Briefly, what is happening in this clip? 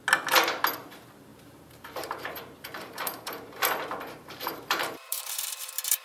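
Hand work on the transmission and axle hardware of a VW Karmann Ghia chassis: a wrench and bolts clicking, clinking and scraping against metal as the bolts are fitted, with stretches of rubbing noise.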